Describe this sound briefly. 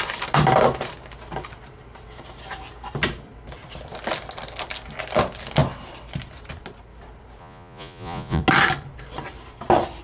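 Trading card box and foil pack being opened by hand: packaging rustling, crinkling and tearing, with scattered taps and clicks.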